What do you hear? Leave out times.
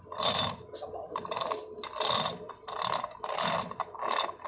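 Steel gear teeth of a rebuilt backhoe planetary gear set rattling and clicking as the center sun gear and planet gears are turned by hand in the housing.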